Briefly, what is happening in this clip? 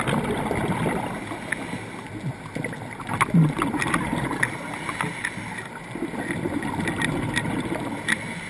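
Scuba breathing through a regulator underwater.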